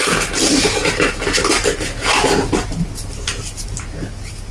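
Handling and opening a small plastic bottle: a few short rustles and clicks during the first three seconds, then fainter handling.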